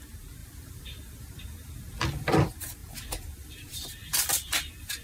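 Tarot deck being overhand-shuffled by hand: one low knock about two seconds in, then from about four seconds quick clicks and slaps of cards, several a second.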